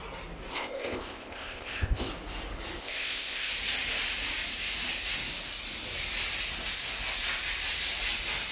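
Light clicks and knocks of plastic and metal parts on a cash recycling module being handled, then a loud steady hiss for about six seconds that stops abruptly.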